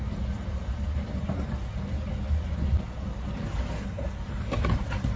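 Braised chicken and chestnuts simmering in dark sauce in a stainless steel pot, over a low steady hum. About three and a half seconds in, a spatula starts stirring the pieces, with a few sharp clicks and scrapes against the pot.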